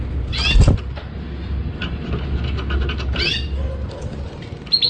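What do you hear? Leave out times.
Green-winged saltator (trinca-ferro) singing loud phrases of rapid, downward-slurred whistled notes.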